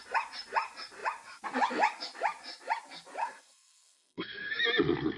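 Plains zebras calling: a rapid series of yelping, horse-like barks, about three a second, for about four seconds. A short, different sound follows about four and a half seconds in before the audio cuts out.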